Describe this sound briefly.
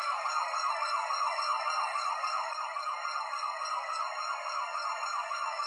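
A siren with a fast, rapidly repeating pulse.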